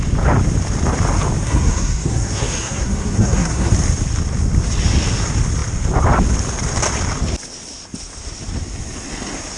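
Wind buffeting the microphone of a camera moving fast downhill, a heavy rumble mixed with the hiss of sliding over snow. The rumble drops sharply about seven seconds in.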